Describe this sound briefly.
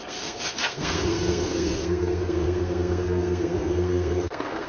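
Drill press motor running with a steady hum while a Forstner bit bores into a wooden block, shavings scraping off.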